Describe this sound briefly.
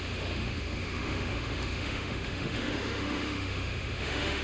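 Motorcycle engine running steadily on a dirt trail, with wind on the microphone.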